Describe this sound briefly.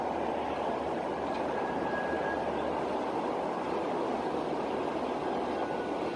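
Steady, even noise of distant road traffic.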